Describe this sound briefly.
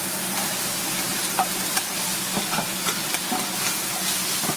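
Shrimp, mushrooms, onion and carrot sizzling steadily in a hot wok as a wooden spatula stirs and tosses them, with scattered clicks and knocks of the spatula against the pan.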